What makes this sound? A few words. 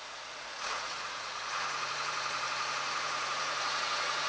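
tractor engine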